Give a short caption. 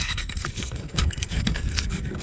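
Rubbing and scraping close to a body-worn camera's microphone, mixed with the splash and slosh of footsteps wading through ankle-deep water.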